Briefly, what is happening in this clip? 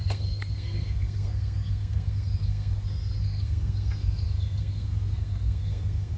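Steady low outdoor rumble with faint small-bird chirps over it.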